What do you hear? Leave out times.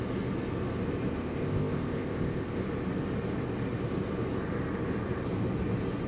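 PDQ ProTouch Tandem car wash machinery running with a steady hum, with pumps and water spray, heard through a car's windshield.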